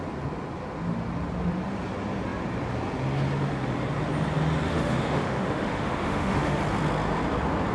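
Road traffic: a steady rush of vehicle engines and tyres with a low engine hum, growing a little louder about halfway through.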